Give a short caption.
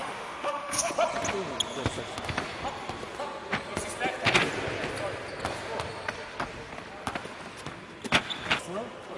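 Handballs bouncing on a wooden sports-hall floor as players dribble, a series of short sharp bounces, with voices talking in the hall throughout.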